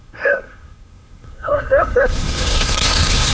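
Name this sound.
footsteps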